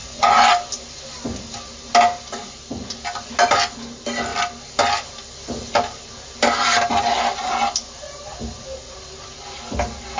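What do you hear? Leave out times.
Steel ladle stirring and scraping around a kadhai in repeated irregular strokes, while whole spices (cumin, carom seeds, nigella and fennel) sizzle in hot oil as they roast.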